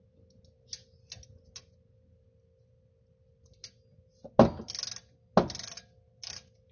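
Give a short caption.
Socket wrench with a hex bit working on a brake caliper's guide-pin bolt: scattered metal clicks and clanks as the bolt is tightened.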